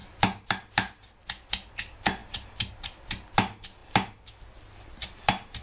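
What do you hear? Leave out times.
Stone pestle pounding garlic cloves, bird's-eye chillies and coriander roots in a heavy stone mortar (krok).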